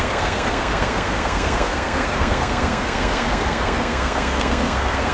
Piazza Castegnate, Castellanza VA, Italy - The Olona river in front of the library in Castellanza (VA)
Recorded with the XY capsule (120°) of my Zoom H6, from the river bank.
7 January 2020